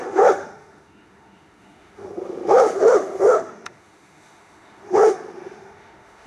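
Pit bull barking in short bursts: two barks at the start, three more about two and a half seconds in, and a single bark a couple of seconds later.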